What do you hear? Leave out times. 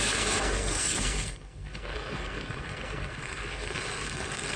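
A soft foam grout sponge soaked with dish soap squeezed and kneaded by hand in soapy water.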